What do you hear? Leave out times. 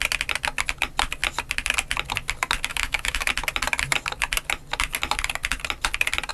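Continuous typing on a Monsgeek M3W mechanical keyboard with a metal case, V3 Cream Blue Pro switches and PBT keycaps: a dense, unbroken run of key clacks.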